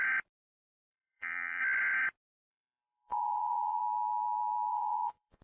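US Emergency Alert System broadcast: two buzzing SAME header data bursts, each about a second long and a second apart. They are followed by the EAS two-tone attention signal, a steady hum held for about two seconds that cuts off suddenly. Near the end, the Canadian Alert Ready attention signal starts, pulsing alternating tones growing louder.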